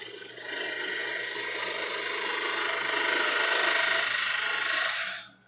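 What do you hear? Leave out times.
Rasping and scraping on a black thermoformed plastic guitar-body shell.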